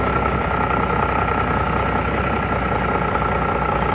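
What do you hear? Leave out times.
Heavy truck diesel engine idling steadily, with a steady high-pitched whine running above the engine noise.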